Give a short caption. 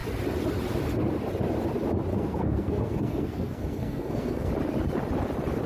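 Wind and rain of a storm, with the wind buffeting the microphone.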